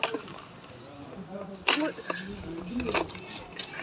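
Plastic toy excavator clicking as its handwheel is turned: a few sharp plastic clicks, the loudest about one and a half seconds in, with faint children's voices.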